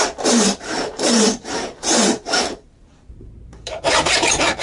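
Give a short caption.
A hand file sharpening a chainsaw chain.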